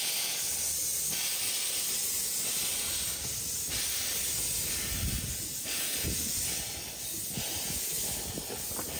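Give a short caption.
Miniature-railway steam locomotive passing with its train, hissing loudly with escaping steam.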